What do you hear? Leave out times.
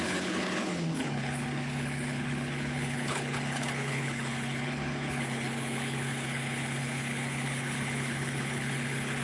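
Diesel engine of a John Deere 110 tractor loader backhoe running steadily while the machine is maneuvered slowly.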